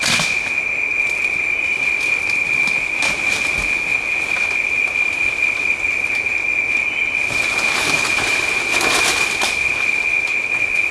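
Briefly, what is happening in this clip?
A steady, high-pitched drone of rainforest insects throughout.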